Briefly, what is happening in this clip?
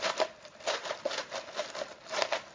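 Expanded clay pebbles (LECA) rattling and grating against each other and a thin plastic cup in a series of short bursts, as the cup is shaken and the plant's roots are worked down into the pebbles.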